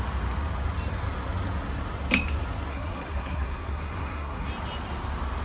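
Clothes hangers being slid along a shop rack over a steady low rumble, with one sharp click a little under halfway in.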